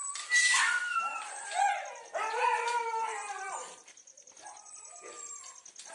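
Dogs in shelter kennels howling, with several long drawn-out calls overlapping, loudest in the first four seconds and then fainter. A steady high buzz runs underneath.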